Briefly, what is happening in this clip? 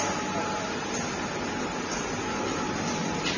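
Steady, noisy din of fryums-making machinery running, with a faint whine through it and a few short knocks and clatters.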